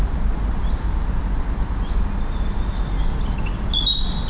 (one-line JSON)
{"date": "2022-04-26 19:03:00", "description": "19:03 Lingen, Emsland - forest ambience near nuclear facilities", "latitude": "52.48", "longitude": "7.32", "altitude": "49", "timezone": "Europe/Berlin"}